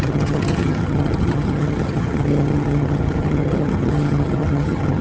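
2006 MCI D4500CL coach's Caterpillar C13 ACERT inline-six diesel running steadily, a constant low drone heard from on board the bus.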